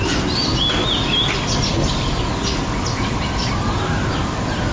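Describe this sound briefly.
Short, faint bird chirps and call notes over a steady outdoor background hiss.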